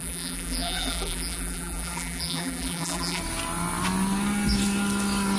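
A farm animal's long, low call, rising in pitch about two seconds in and then held steady, over faint bird chirps.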